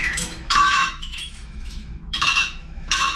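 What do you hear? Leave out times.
Metal hand tools and parts clinking, knocking and rattling as they are gathered up and put away, an irregular run of short clinks and knocks.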